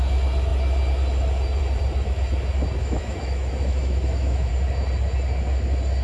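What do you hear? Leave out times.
Norfolk Southern freight train rolling along: a steady, loud rumble of locomotive and cars on the track, with a few brief high hisses.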